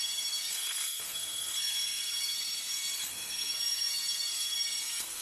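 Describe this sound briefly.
Tee hydroforming press at work. A loud, steady high hiss with several thin whining tones comes from its high-pressure hydraulic and water system as it forms pipe into a tee.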